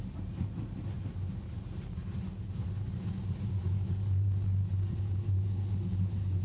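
Steady low rumble of a moving vehicle heard from inside, getting a little louder about four seconds in.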